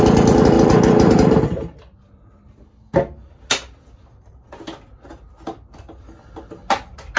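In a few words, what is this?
chainsaw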